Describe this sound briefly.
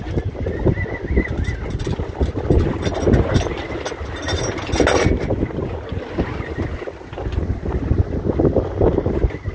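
Wind buffeting a phone microphone on an open boat at sea, gusting unevenly over the noise of the boat and water.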